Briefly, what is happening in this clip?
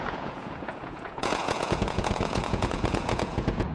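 Gunfire from rifles.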